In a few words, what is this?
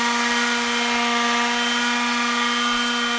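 palm sander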